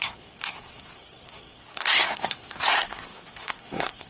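Cheap generic plastic 3x3 puzzle cube being turned by hand: short scratchy rasps and clicks as its layers are twisted, in several separate bursts.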